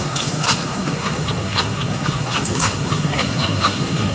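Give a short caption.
A person chewing a mouthful of a sauced, breaded chicken-tender slider: faint, irregular crunching and small crackles from the crunchy breading, over a steady low hum.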